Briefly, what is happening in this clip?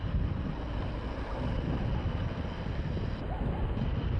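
Wind buffeting the camera microphone on a moving mountain bike, a steady low rumble.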